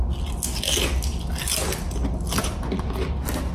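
Crunching of a potato chip topped with pickled pig lip being bitten and chewed, in a run of irregular crunches that are loudest about a second in and again just before two seconds.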